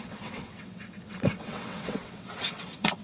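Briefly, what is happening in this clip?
Duvet and bedding rustling as someone shifts and sits up in bed.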